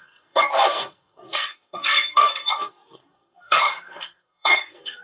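Steel spatula scraping and clinking against a stainless steel pan and plate as a thick coconut burfi mixture is scraped out. It comes as a string of short metallic scrapes and knocks, several a second with brief gaps, each with a light ring.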